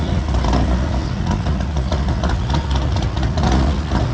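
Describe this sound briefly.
Road traffic at a city intersection: the engines of a touring motorcycle and passing cars running, a steady low rumble with faint clatter on top.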